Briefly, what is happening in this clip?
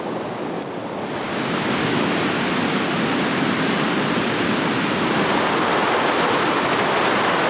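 Steady rushing of a fast mountain river, loud and even.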